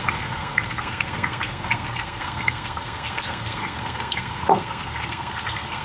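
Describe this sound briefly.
Chicken pieces deep-frying in hot oil: a steady, fairly quiet sizzle with many small crackles and pops.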